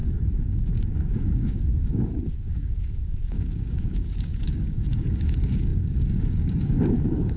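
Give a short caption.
Wind rumbling on an action camera mounted on a mountain bike riding down a rough, rocky trail, with constant rattling and clattering from the bike and tyres over the bumps.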